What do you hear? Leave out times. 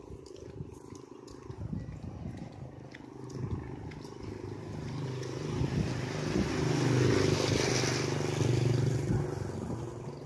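Street traffic.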